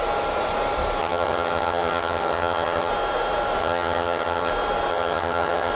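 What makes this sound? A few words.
nail dust collector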